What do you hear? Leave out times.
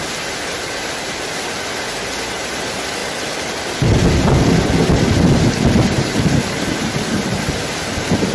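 Heavy rain falling steadily.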